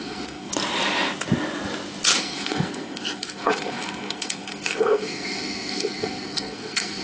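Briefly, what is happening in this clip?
A plastic opening tool prying and scraping along the edge of a BlackBerry Z10's plastic back plate, with a run of sharp plastic clicks and snaps as the plate's clips work loose.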